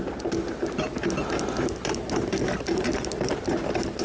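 Small metal thumb screw being turned in by hand into a metal softbox speed ring, giving faint, irregular little clicks and scratches of metal on metal.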